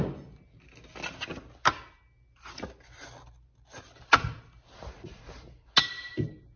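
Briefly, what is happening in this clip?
Steel double-bit axe head being sanded by hand with abrasive paper. First come a few separate scrapes and knocks.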